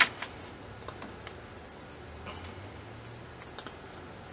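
Light clicks and taps of small plastic toy figures being handled, sharpest right at the start, then a few faint scattered ticks over a low steady hum.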